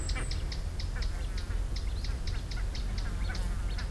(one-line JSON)
{"title": "walking poems, Slovenia - walking poems", "date": "2012-09-02 18:23:00", "description": "late summer ambience while walking the poem", "latitude": "46.43", "longitude": "15.66", "altitude": "264", "timezone": "Europe/Ljubljana"}